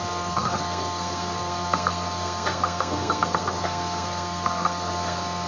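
Steady electrical hum with a few faint, short clicks.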